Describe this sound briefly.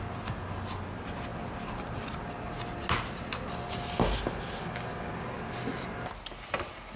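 Handling sounds of rolling out and cutting puff pastry on a wooden board: a wooden rolling pin and hands rubbing over the dough, with scattered sharp knocks on the board.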